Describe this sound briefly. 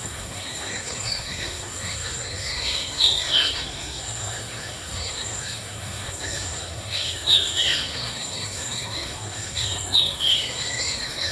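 Outdoor birdsong: many small birds chirping in short, falling notes, scattered throughout with a few louder bursts, over a faint steady high hiss.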